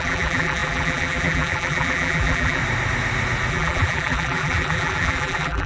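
An engine idling steadily with an even hum. It drops in level and changes character about five and a half seconds in.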